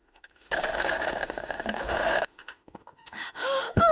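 Slurping a drink through a straw from a plastic tumbler: one continuous noisy suck lasting about two seconds, starting under a second in.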